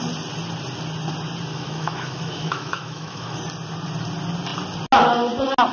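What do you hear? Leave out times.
Onion-tomato masala frying in oil in an aluminium pot, a steady sizzle under a low hum.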